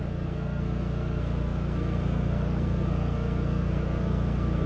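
A steady low engine hum, even and unchanging, like a motor idling.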